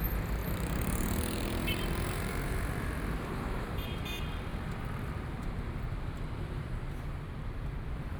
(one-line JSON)
{"title": "Changchun Rd., Zhongshan Dist. - on the Road", "date": "2014-01-20 16:26:00", "description": "Walking on the road, （Changchun Rd.）Traffic Sound, Binaural recordings, Zoom H4n+ Soundman OKM II", "latitude": "25.06", "longitude": "121.53", "timezone": "Asia/Taipei"}